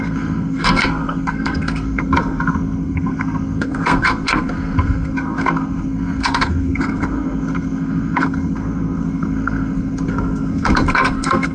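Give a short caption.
Irregular metal clicks and scrapes of two screwdrivers prying at a small C-clip on a VW Super Beetle door pin.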